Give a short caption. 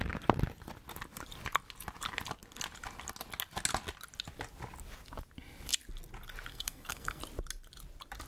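Gum chewed right at the microphone: a steady run of quick, irregular mouth clicks and smacks. Makeup tools, a brush and a powder compact, are handled close by.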